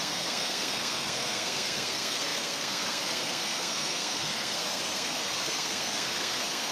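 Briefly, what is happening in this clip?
A tall waterfall and the rocky stream below it, rushing in a steady, unbroken hiss of falling water.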